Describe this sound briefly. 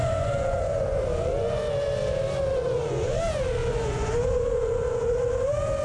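FPV freestyle quadcopter's motors and propellers whining in flight.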